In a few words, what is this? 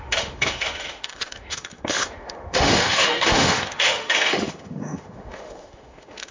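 gunfire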